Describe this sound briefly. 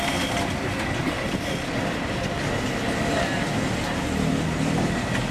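Train rumbling alongside the platform, getting steadily louder, with scattered clicks.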